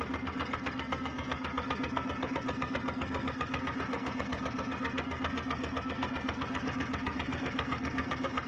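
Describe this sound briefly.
A fishing boat's inboard engine running steadily, heard from on deck, with a fast even beat over a steady low hum.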